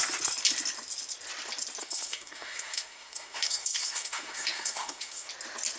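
A small dog tussling with a plush toy bear on carpet: irregular scuffles and soft clicks, with dog sounds among them.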